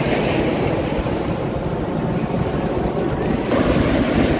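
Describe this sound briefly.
Ocean surf washing onto a sandy beach, with wind buffeting the microphone.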